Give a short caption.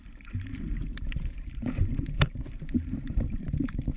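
Sea water heard through an underwater camera: muffled sloshing.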